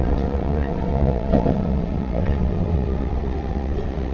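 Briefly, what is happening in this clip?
JR East 209 series electric train running, heard from on board: a steady heavy rumble of wheels on rail, with faint steady whining tones from its GTO-thyristor inverter and traction motors.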